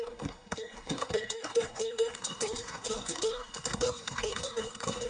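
Pack mules and a horse walking past on a rocky trail: many hoofbeats knocking on stone, with a bell on one of the animals ringing over and over in time with the steps.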